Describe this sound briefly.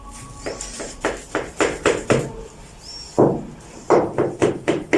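Knife cutting through layered phyllo pastry in a metal baking pan.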